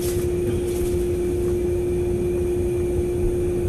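Steady electrical hum of a kitchen appliance: one constant tone over a low rumble, unchanging throughout.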